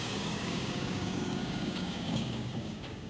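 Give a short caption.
Mercedes-Benz Econic refuse lorry with a Geesink rear-loader body.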